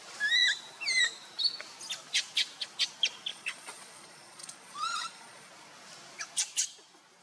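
Baby macaque giving short, high squeaky calls, some rising and some falling in pitch, with a quick run of sharp chirps in the middle.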